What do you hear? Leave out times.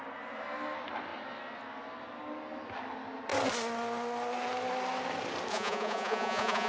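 Rally car engine revving hard, its pitch climbing again and again and dropping back at each upshift as it accelerates through the gears.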